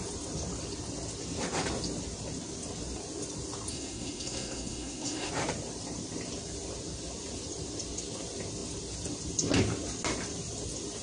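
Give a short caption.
Pieces of odading dough frying in hot oil in a pan, a steady faint sizzle.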